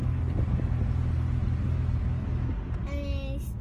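Inside the cabin of a moving carbureted Mazda RX-7 (SA22C): a steady low engine drone with road and wind noise, and a few light rattles about half a second in. The drone drops in level near the end.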